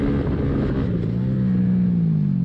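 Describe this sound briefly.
125cc single-cylinder mini motorcycle engine running under way, with wind rumble on the microphone.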